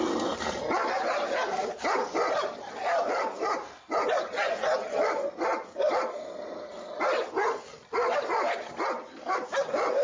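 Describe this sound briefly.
A black Labrador and a white Maremma sheepdog barking aggressively at each other across a wooden box door, in repeated bursts with short pauses.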